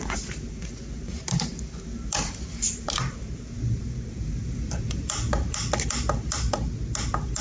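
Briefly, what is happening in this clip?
Buttons on an aging Trane wall-mounted air-conditioner controller clicking as they are pressed.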